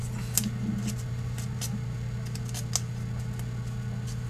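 Gloved hands handling a trading card and its clear plastic wrapper: scattered soft clicks and crinkles at irregular intervals over a steady low hum.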